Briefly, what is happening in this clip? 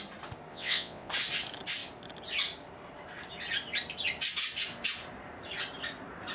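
Pet budgerigars chirping and squawking in many short, sharp calls.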